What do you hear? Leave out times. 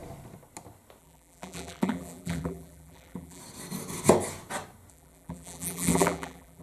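Kitchen knife slicing peeled raw potatoes on a plastic cutting board.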